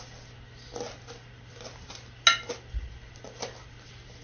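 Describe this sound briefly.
Kitchen knife chopping fresh coriander on a plastic cutting board: a few faint, irregular taps of the blade on the board.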